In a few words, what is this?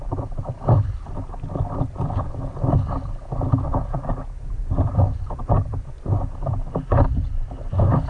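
water splashing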